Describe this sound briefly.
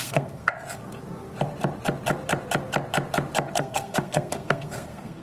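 A stainless-steel sauté pan of fruit sizzling as it is tossed over a gas flame.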